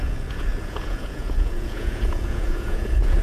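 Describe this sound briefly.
Hardtail mountain bike rolling fast over a dirt singletrack.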